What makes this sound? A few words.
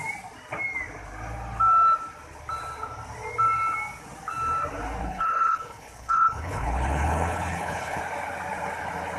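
reversing alarm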